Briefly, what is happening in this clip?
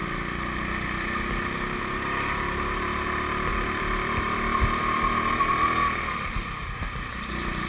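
Go-kart engine running on board, its pitch rising and falling again and again as the kart speeds up on the straights and slows for the corners.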